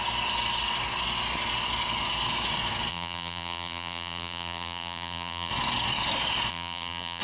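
A steady machine hum with a hiss, engine-like and unchanging.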